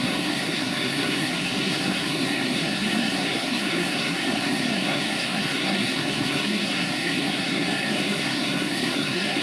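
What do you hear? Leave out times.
Diesel rail vehicle engine running steadily: a constant drone with a few faint steady whining tones, unchanging in level throughout.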